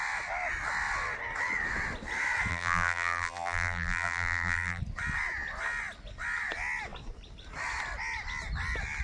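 A flock of house crows cawing nonstop, many harsh calls overlapping one another, as they crowd together over food.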